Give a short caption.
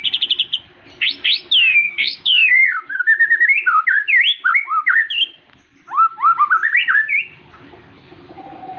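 White-rumped shama singing in a cage.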